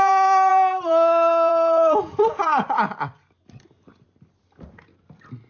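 A voice singing two loud held notes, the second a step lower, then a short wavering slide that dies away about three seconds in. Faint knocks and handling sounds follow.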